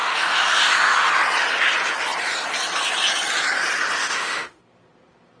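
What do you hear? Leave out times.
Aerosol can of expanding spray-foam sealant hissing as foam is dispensed through its straw nozzle.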